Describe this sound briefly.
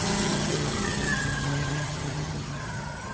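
A motorbike passes close by.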